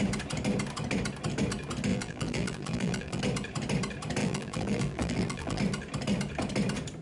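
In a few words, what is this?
bat rolling machine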